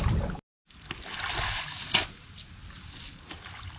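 Water splashing and trickling as a small fishpond is drained. It is loud for the first half second, cuts out completely for a moment, then comes back as a softer trickle with a single sharp knock about two seconds in.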